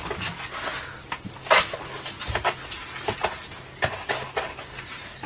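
Paintbrush dabbing and stroking fibreglass resin onto a cardboard frame: an irregular scatter of soft brushy scrapes and taps, over a faint steady low hum.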